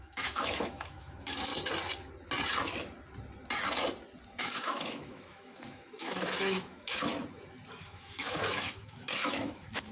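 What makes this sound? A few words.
spoon stirring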